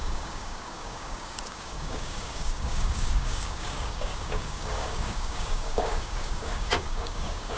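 Soft rustling and a few light taps of paper transfer tape as a small vinyl petal decal is peeled from its backing and rubbed onto a car door by hand, over a low steady rumble.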